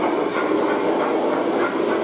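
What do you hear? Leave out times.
O gauge three-rail model train running past, a streamlined steam locomotive hauling stainless-steel passenger cars: a steady rumble of wheels on the track.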